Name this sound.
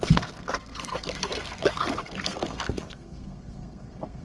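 splashing water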